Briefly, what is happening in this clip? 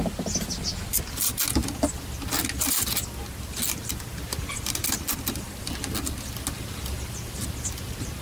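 Hand-handling clicks and clinks of a homemade wooden plow frame and its metal pins and bolts being fitted to a model tractor's rear hitch arms.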